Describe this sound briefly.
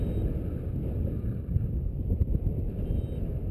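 Airflow buffeting the microphone of a camera on a paraglider in flight: a steady low rushing rumble that gusts up and down.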